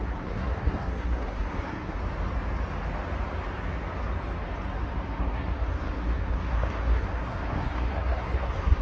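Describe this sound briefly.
Steady road traffic: cars and trucks passing on a multi-lane road, heard as a continuous wash of tyre and engine noise over a heavy low rumble.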